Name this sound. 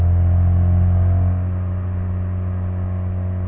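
rotary engine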